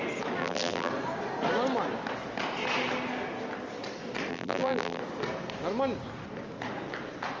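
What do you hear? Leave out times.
Background chatter of many voices, with children calling out, in a large reverberant sports hall, and scattered thuds, likely footsteps on the court.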